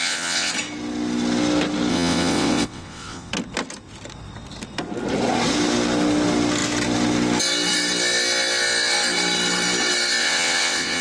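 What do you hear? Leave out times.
Wet tile saw's diamond blade grinding through a glass bottle, the motor running steadily under a harsh, high grinding noise.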